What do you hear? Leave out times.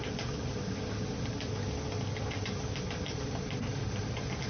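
Small scratch-built model steam engine running slowly and smoothly: a light, irregular patter of clicks from its exhaust and moving parts over a steady hiss from the boiler.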